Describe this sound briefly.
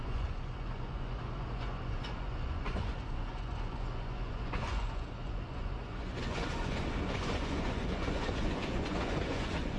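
Passenger train running on the line: a steady rumble with wheels clicking over the rail joints.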